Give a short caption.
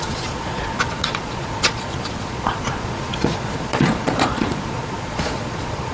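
Scattered light clicks and taps from plastic model kit parts being handled as a wing is fitted and clamped.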